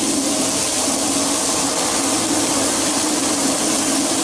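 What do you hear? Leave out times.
Water poured from a container onto a Posiflex touchscreen terminal, dousing a flame.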